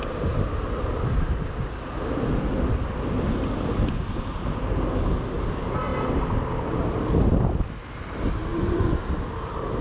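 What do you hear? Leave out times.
Riding noise on a Xiaomi Mi 1S electric scooter: steady wind rush on the microphone over road and tyre rumble, with traffic around.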